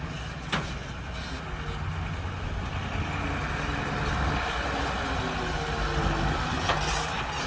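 Heavy diesel engine of construction machinery running steadily, with a sharp knock just under a second in and another near the end.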